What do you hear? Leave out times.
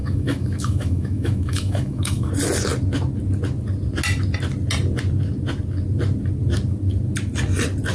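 Eating sounds: chewing of steamed momos and crunchy diced cucumber-tomato salad, with many short mouth clicks over a steady low hum.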